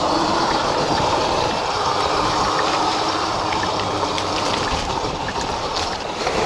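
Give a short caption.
Sur-Ron electric dirt bike riding: a motor whine that rises and falls with speed over a steady rush of wind and tyre noise.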